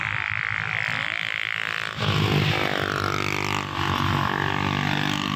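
A small engine runs with its pitch shifting up and down, growing fuller and stronger about two seconds in.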